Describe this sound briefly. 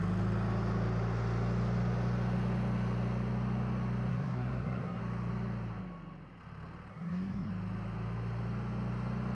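Diesel engine of a yellow loader tractor working dirt, running loud and steady.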